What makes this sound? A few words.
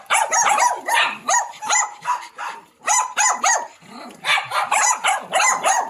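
dog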